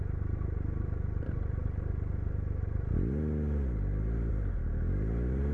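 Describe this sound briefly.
Triumph Tiger 1200 adventure motorcycle's three-cylinder engine running steadily under way on a dirt trail.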